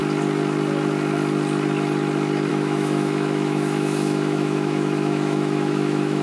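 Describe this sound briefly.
Steady low hum of aquarium equipment running, a pump motor's drone of several held tones that never changes, with a few faint clicks over it.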